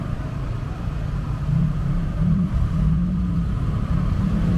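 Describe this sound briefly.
Motorbike engine and surrounding city traffic heard from the pillion of a riding motorcycle taxi.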